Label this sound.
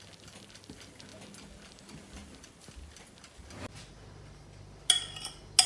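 kitchen bowls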